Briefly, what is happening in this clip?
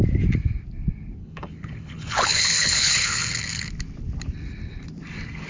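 Spotted mackerel being wound in on a spinning reel from a kayak, with rod, reel and hull handling noises.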